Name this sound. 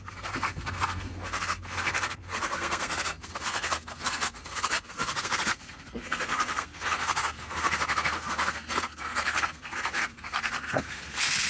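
sandpaper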